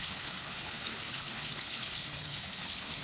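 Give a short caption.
Onion slices and diced tomato sizzling in oil in a nonstick wok, stirred with chopsticks that click against the pan a few times.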